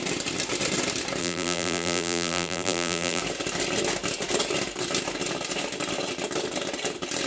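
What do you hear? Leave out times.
Popcorn kernels popping rapidly inside a hand-cranked Whirley Pop stovetop popper, with the stirring crank turning.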